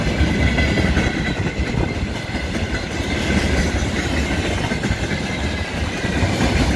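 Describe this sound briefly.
Loaded railway tank cars of a freight train rolling past close by: wheels clattering over the rail joints.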